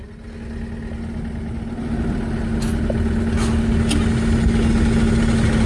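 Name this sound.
excavator engine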